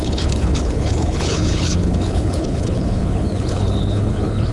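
Steady low rumble of wind and water at the chest-camera microphone, with a brief rustle of fly line being handled about one and a half seconds in and a few faint bird chirps later on.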